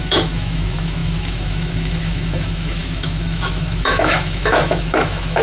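A metal spoon scraping and knocking against an aluminium pot as curry is stirred, a run of sharp clinks starting about three and a half seconds in, after a single clink near the start. A steady low hum runs underneath.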